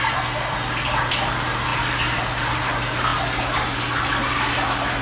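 A steady rushing noise like running water, over a low steady hum.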